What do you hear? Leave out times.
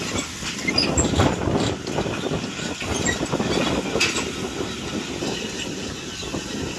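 Kubota M6040SU tractor's diesel engine running under load as it drags a disc harrow through dry soil, with irregular clattering and rattling from the discs and hitch.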